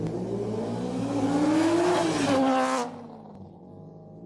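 Mitsubishi Lancer Evolution IX's turbocharged 2.0-litre four-cylinder engine accelerating hard, its pitch climbing for nearly three seconds and then falling. About three seconds in, the sound turns suddenly muffled and quieter.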